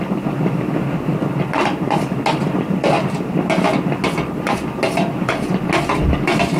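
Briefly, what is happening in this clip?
Hand-cranked food chopper rattling steadily as its crank is turned on pumpkin.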